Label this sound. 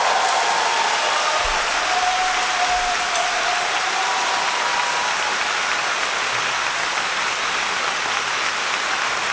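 applause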